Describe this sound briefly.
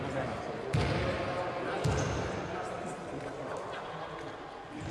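Players' voices talking and calling out across a large gym hall, with a basketball bouncing now and then on the wooden court.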